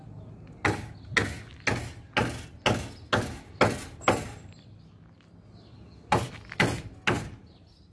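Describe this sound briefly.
Hammer blows on the timber of a wooden roof frame.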